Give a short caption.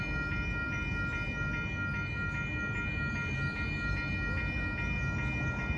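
Railroad crossing warning bell ringing rapidly and steadily while the signals are activated for a test with no train present, over a steady hum of traffic.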